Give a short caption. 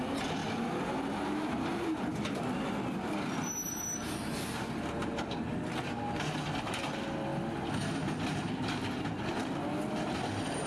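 Natural-gas engine of a McNeilus ZR automated side-loader garbage truck revved hard and held high while the hydraulic arm grabs, lifts and dumps carts. The engine pitch rises and falls again and again, with scattered knocks of the arm and carts.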